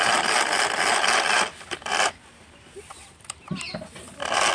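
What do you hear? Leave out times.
Small toy DC motor whirring steadily while its wires are held against a battery.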